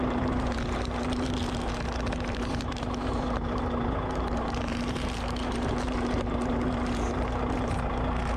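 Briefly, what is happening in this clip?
Car engine running as a tyre rolls onto plastic toys.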